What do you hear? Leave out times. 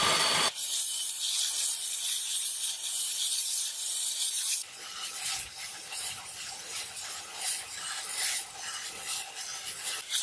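Belt grinder's abrasive belt grinding the flat of a forged steel blade blank: a steady, loud rasping hiss that changes character abruptly a few times. A couple of short knocks come just before the grinding starts.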